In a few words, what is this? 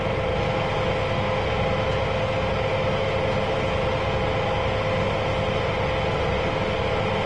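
whistling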